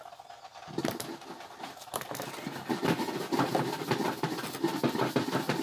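Irregular clicks, taps and rustling from handling, as a fig is taken from a pot of water and a long knife is picked up to peel it, starting about half a second in.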